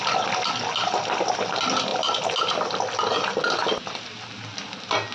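Beaten eggs sizzling in hot oil in a metal kadai, with quick clicks and scrapes of a wooden spatula against the pan as the egg is scrambled. The sizzle drops off about four seconds in.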